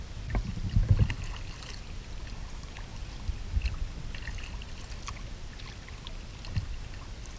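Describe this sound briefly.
Kayak moving slowly over calm water: faint water sounds against the hull.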